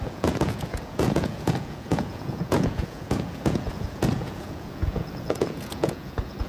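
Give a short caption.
Starmine fireworks display.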